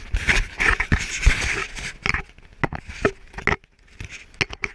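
Handling noise right at the camera's microphone: irregular clicks, scrapes and rustles of hands and clothing against the camera body as it is handled.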